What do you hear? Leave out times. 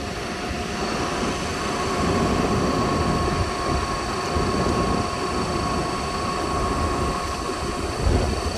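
Gas furnace running.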